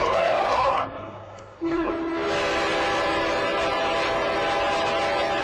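Locomotive air horns blowing multi-note chords: one blast fades out about half a second in, and after a short gap a second blast with a lower chord starts and is held to the end.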